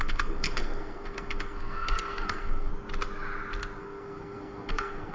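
Typing on a computer keyboard: a quick, irregular run of key clicks as a word is typed, easing off briefly about three and a half seconds in.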